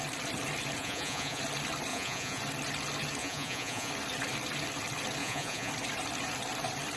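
Water running in a steady stream from a kitchen tap's spout into the sink: the pipe draining its leftover water after the tank supply valve has been shut.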